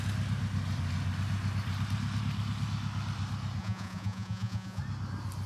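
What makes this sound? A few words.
car engine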